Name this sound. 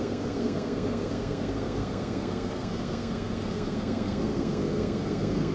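motor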